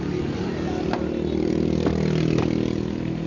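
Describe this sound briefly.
A motor vehicle engine running close by.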